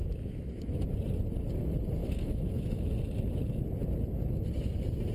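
Wind buffeting the microphone of a GoPro camera mounted on a moving bicycle: a steady, loud low rumble.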